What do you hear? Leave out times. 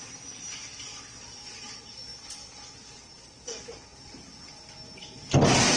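Bone crusher machine running with a steady high whine and a couple of light knocks.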